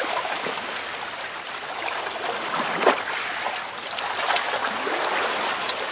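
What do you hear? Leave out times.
Shallow seawater lapping and sloshing in uneven swells, with small splashes.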